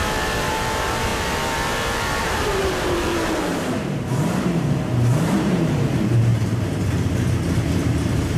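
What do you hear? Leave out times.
434 cubic inch small-block Chevy stroker V8 running on an engine dyno. It is blipped a few times.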